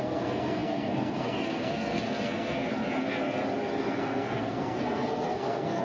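Formula 1 racing powerboats' outboard engines running together: several overlapping engine notes that waver slightly, forming one dense, steady, loud sound.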